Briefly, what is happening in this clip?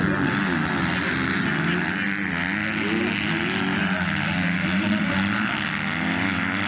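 Motocross bike engines revving up and down repeatedly through the corners as the bikes race, with a steady high buzz of other bikes on the track underneath.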